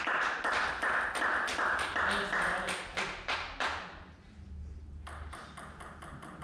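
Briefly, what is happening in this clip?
Table tennis ball knocked back and forth between bats and table in a rally.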